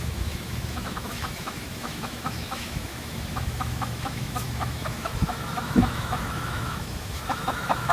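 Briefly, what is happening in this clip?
Hens clucking in quick runs of short notes, on and off throughout.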